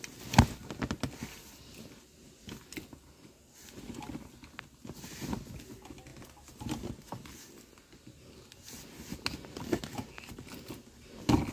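Clicks and knocks of a screwdriver prying at the push-fit catch under a Maruti Suzuki Dzire's stock gear-shift knob while the knob is worked upward by hand, with handling rustle in between. A sharp click about half a second in is the loudest, and another comes near the end.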